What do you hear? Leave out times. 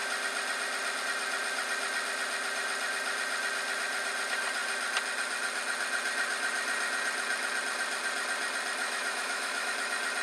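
Oil film-strength tester running under load: its electric motor turns the test roller against a weighted sample in oil heated to 100 °C. The sound is a steady mechanical whine with a high, even tone.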